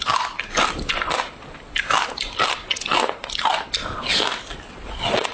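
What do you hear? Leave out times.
Frozen passion fruit pulp and seeds being bitten and chewed with the mouth close to a clip-on microphone: a quick, irregular run of sharp icy crunches.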